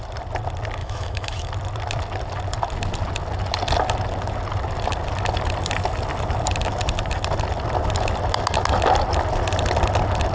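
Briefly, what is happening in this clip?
Mountain bike rolling fast down a gravel track: tyres crunching over loose stones and the bike rattling, under steady wind rumble on the microphone.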